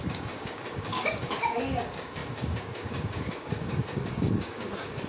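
Short, indistinct children's voices, a couple of brief utterances, over a steady low rumbling background.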